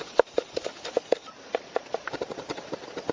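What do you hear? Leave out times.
Cleaver chopping garlic and red chilies on a cutting board.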